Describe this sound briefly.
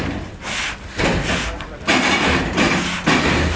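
Plywood factory machinery running with a dense, rattling mechanical noise.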